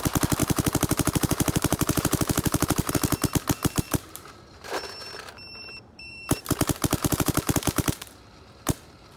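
Dye DSR paintball marker, on compressed air and fitted with a soft-tip bolt and Flex Can, firing rapid strings of shots at roughly a dozen a second. The firing stops for about two seconds around the middle, then comes back for a second string and one last single shot. The setup is one that feels softer and a little quieter.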